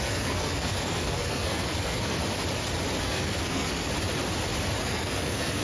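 Water from a small waterfall and stream rushing and splashing over rocks, a steady rush that does not change.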